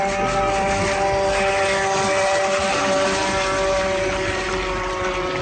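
Motor of a radio-controlled model boat running across the water with a steady whine, growing louder toward the middle and easing off near the end.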